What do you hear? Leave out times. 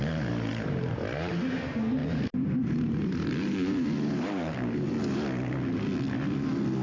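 Motocross bike engines revving hard and falling off again as the bikes race through the turns, several engines overlapping and rising and falling in pitch.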